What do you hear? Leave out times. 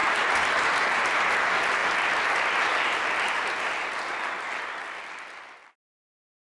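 Audience applauding after a percussion piece.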